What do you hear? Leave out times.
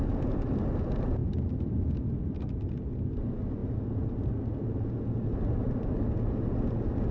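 Car driving, heard from inside the cabin: a steady rumble of engine and tyres on the road, with scattered light ticks.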